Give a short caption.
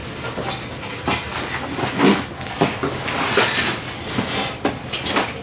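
Handling noise from a leather sport seat being turned over on a cardboard-covered floor: a string of short knocks, bumps and rustles.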